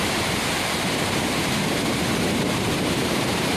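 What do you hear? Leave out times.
Waterfall water crashing down over rock.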